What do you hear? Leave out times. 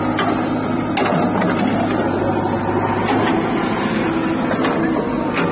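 JCB 3DX backhoe loader's diesel engine running under load as its hydraulic backhoe bucket digs into dry, clumpy soil, with a steady high whine over it. Sharp knocks and clanks from the bucket and its linkage come now and then.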